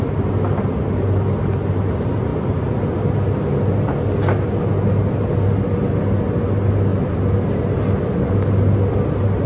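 Steady low hum and rumble of an open refrigerated display case running, its drone pulsing gently.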